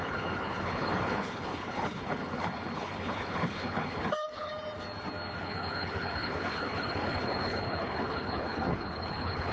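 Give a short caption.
General Motors diesel locomotive approaching and passing on the tracks.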